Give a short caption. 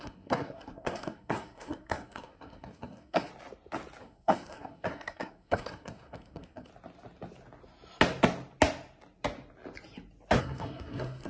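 Irregular taps and thunks from rubber dinosaur hand puppets being handled, their jaws snapped and knocked against each other and the table.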